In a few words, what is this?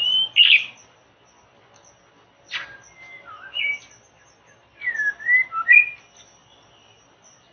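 songbird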